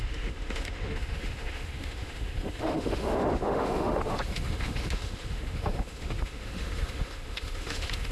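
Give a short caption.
Wind buffeting an action-camera microphone, with tyres crunching and the bike rattling as a mountain bike descends a dirt trail at speed.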